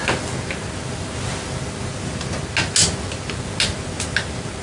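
Ratchet of a torque wrench clicking a few times, about four short clicks in the second half, as a 12 mm shock linkage nut is snugged down, over faint room tone.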